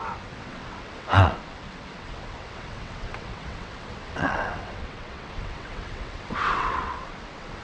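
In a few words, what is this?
river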